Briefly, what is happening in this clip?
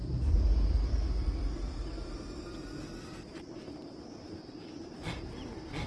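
Steady high-pitched insect chorus.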